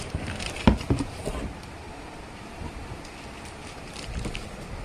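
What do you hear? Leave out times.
Plastic wrapping crinkling and rustling as wrapped parts are handled in a cardboard box.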